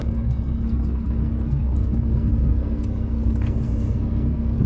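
Engine running steadily: a low rumble with a steady hum, starting abruptly just after the start.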